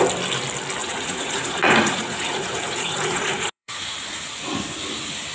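Thick cauliflower curry simmering in a nonstick pan, a steady hiss. About one and a half seconds in there is one short knock as the wooden spatula is laid on the pan's rim. A moment later the sound drops out briefly, then a fainter steady hiss follows.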